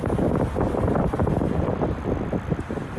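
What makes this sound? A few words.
wind noise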